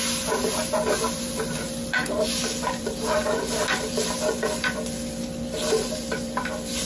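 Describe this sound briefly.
Sliced onion frying and sizzling in melted butter in a clay cazuela while being stirred.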